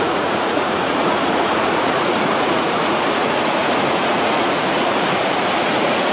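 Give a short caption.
Langfossen waterfall: a steady, loud rush of water tumbling down over rock.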